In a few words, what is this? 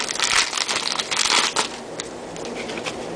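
card pack wrapper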